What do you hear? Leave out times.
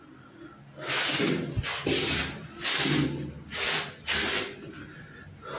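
Heavy, hissing breaths close to the microphone: five loud breaths in quick succession.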